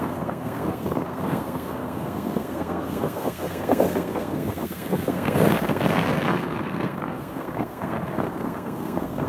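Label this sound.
wind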